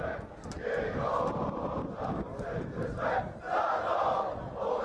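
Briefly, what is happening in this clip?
Large crowd of football supporters chanting together in unison, many voices at once.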